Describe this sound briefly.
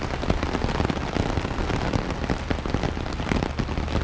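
Heavy tropical rain pouring down in a steady hiss.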